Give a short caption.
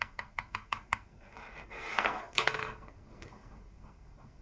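Light plastic-and-metal clicks from handling a vintage DYMO-style embossing label maker: a few scattered clicks.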